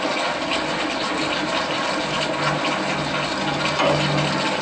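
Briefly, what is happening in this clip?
A spatula stirring and scraping a fish curry in a kadai, with a few sharp knocks of the spatula against the pan.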